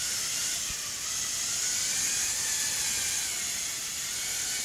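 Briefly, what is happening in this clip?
Electric motors and gears of a remote-controlled LEGO Technic crane truck whining as it drives, a faint high whine that wavers in pitch.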